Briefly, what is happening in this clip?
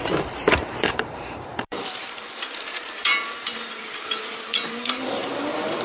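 Metal clinks and clicks as groove-joint pliers and steel brake-pad shims are handled against a disc-brake caliper.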